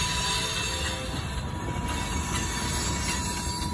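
Freight train rolling past close by: the steady rumble of covered hoppers and tank cars on steel rails, with a thin, steady wheel squeal over it.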